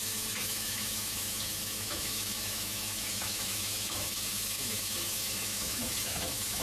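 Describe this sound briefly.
Pieces of fish frying in oil in a steel casserole, a steady sizzle, with a metal utensil clicking against the pan now and then as the pieces are moved about. A steady low hum runs underneath.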